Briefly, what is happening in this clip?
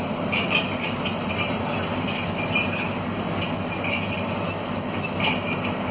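Interior sound of a Scania K230UB city bus climbing a hill, its Scania DC9 five-cylinder diesel pulling steadily under load through the ZF Ecomat automatic. A constant rattling from the worn, poorly kept bus runs over the engine drone.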